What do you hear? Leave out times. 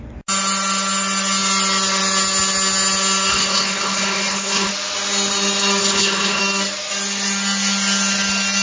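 Electric angle grinder grinding steel car body panels: a loud, steady high whine with a hiss.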